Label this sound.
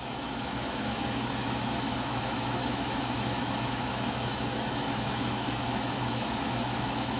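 extractor fan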